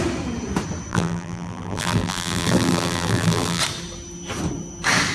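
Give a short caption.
Cordless driver running roofing screws through steel ridge capping into the batten below.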